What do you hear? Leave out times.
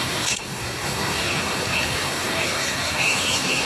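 Yellow-bellied sapsucker nestlings calling from the nest cavity, with thin calls running on throughout.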